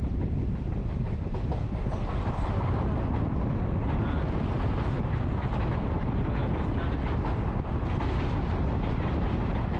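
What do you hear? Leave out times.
Passenger train running at speed, heard from on board as it crosses a river bridge: a loud, steady rumble of wheels on the rails with faint clatter.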